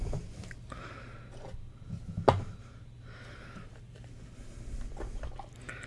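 A hard black Panini Flawless trading-card briefcase being handled and opened by hand: soft rustling and sliding, with one sharp click, like a catch letting go, about two seconds in.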